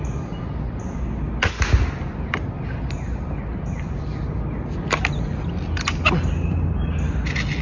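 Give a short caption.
Sharp cracks of a pellet rifle being fired.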